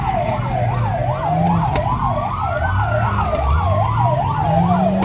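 Police sirens: one in a fast yelp, about three to four swoops a second, overlapping a second in a slow wail that rises and falls. Under them a car engine runs, its pitch climbing through the second half as it accelerates.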